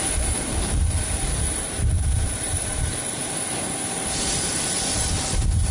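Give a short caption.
Steady high-pitched whine from a parked jet airliner.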